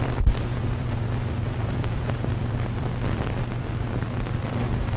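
Steady hiss and low hum of an old optical film soundtrack, with a single sharp pop about half a second in.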